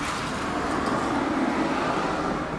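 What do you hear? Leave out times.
A road vehicle passing by on the street.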